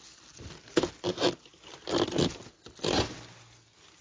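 Zucchini plant's stems and large leaves rustling and snapping as a zucchini is picked by hand: several sharp cracks and crunches amid the rustle, the last about three seconds in, then dying away.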